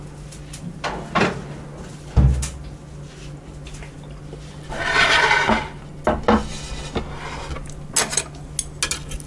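Metal serving trays and wire racks handled on a tabletop: a dull thump as a tray is set down, a scraping slide as another is moved, and a run of sharp clinks of chopsticks against the metal rack near the end.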